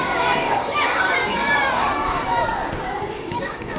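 A crowd of children shouting and calling out together, many high voices overlapping, easing off somewhat near the end.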